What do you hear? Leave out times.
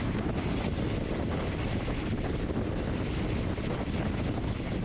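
Steady wind rush buffeting the microphone held out of a moving train's window, over the low rumble of the train running along the track.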